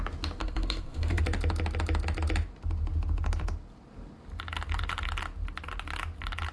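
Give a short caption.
Typing on a mechanical keyboard fitted with clone GMK Civilization PBT dye-sub keycaps.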